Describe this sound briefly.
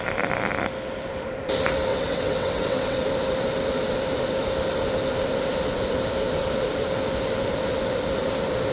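TIG welding arc on a steel cooler box, hissing steadily as filler rod is fed in by hand. The hiss changes abruptly several times between stretches of welding.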